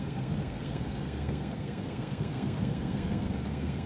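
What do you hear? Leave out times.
Very heavy rain pounding on a car's roof and windshield, heard from inside the cabin as a loud, steady rush over the car's running noise.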